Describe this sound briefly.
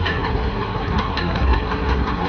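Ceiling fan running: a steady mechanical rumble with scattered clicks and rattles.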